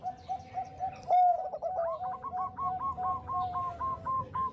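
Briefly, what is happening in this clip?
Bangkok-type zebra dove (perkutut) cooing in three bouts of quick, rolling, repeated coo notes.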